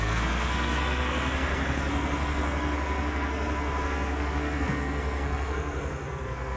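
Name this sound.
bulldozer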